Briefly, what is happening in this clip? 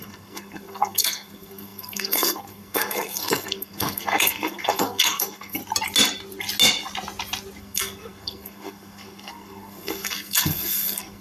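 Metal fork clinking and scraping against a porcelain plate, with irregular chewing of salad, as forkfuls are picked up and eaten. Scattered short clicks.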